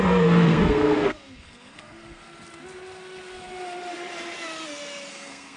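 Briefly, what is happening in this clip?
Traxxas Spartan RC speedboat's brushless electric motor and drivetrain whining loudly, heard from on board with water rushing against the hull.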